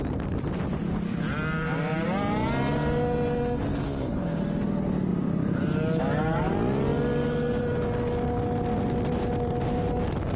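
Racing scooter engine accelerating hard: its pitch climbs about one and a half seconds in, holds at a high steady note, drops, then climbs and holds again about five and a half seconds in.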